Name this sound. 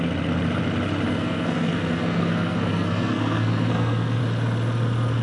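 truck engine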